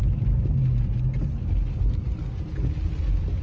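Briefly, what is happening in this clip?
Steady low rumble inside a car's cabin as it drives slowly on a wet road: engine and tyre noise.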